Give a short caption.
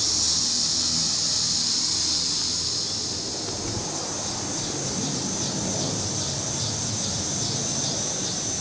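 Green annual cicada (Neotibicen linnei) calling.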